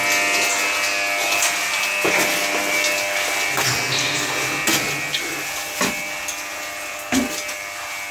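A steady buzzing hum made of several fixed tones, slowly fading, with a few short knocks in the second half.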